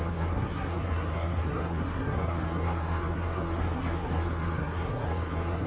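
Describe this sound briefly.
Vehicle engine running steadily, a loud, even low drone with no breaks.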